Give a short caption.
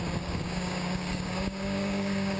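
FPV aircraft's electric motors and propellers buzzing loudly, heard from the onboard camera, the pitch shifting up and down with the throttle.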